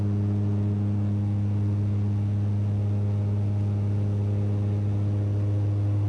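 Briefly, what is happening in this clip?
Bombardier Dash 8 Q400 turboprop's Pratt & Whitney PW150A engines and six-blade propellers, heard from a cabin window seat beside the propeller: a loud, steady low drone while the aircraft climbs after takeoff.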